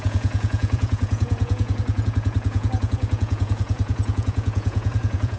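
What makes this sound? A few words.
ATV engine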